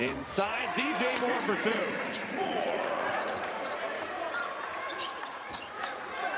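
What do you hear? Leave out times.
Basketball being dribbled on a hardwood court.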